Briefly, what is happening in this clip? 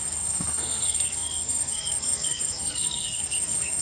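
Steady, high-pitched insect chorus, pulsing rapidly without a break. Birds call over it now and then with short falling whistles and a few brief trills.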